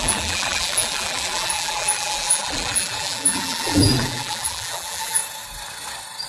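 Motorized LEGO steam train running on plastic track: a light, regular mechanical ticking over a faint steady hiss. The ticks come further apart and the sound fades away as the train slows to a stop.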